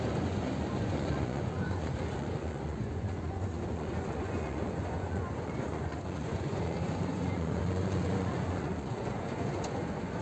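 Steady rumble and wash of a car driving through deep floodwater, heard from inside the cabin. It breaks off sharply for an instant just before the end.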